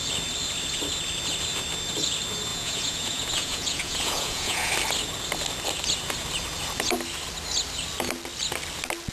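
A Japanese Spitz chewing a huhu beetle: faint small clicks of chewing, then three sharp crunches about a second apart in the second half.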